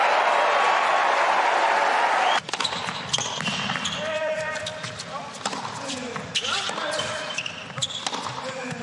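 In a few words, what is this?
tennis rally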